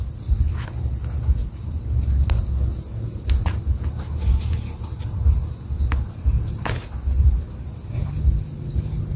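Crickets trilling as a steady, high night chorus over a low, uneven rumble, with a few sharp clicks.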